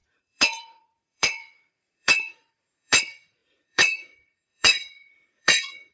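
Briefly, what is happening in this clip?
Sledgehammer striking the center of a 2015 Ram 1500 front wheel hub assembly with its brake rotor still attached.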